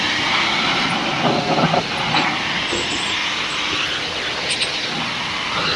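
Pressure washer spraying, a steady rushing hiss as the water jet rinses loose dirt off a Jeep's wheels and tires.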